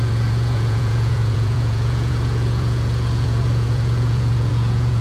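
Garden tractor engine running steadily as it pulls a string of small ride-on trailers, a low even drone.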